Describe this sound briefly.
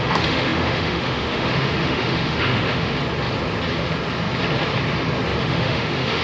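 Steady hiss with a faint hum from an old 1930s film soundtrack, with a few faint rustles and ticks.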